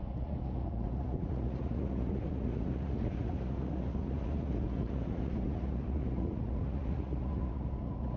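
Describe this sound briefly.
Wind buffeting the microphone over the steady low rumble of a bicycle rolling on a gravel path.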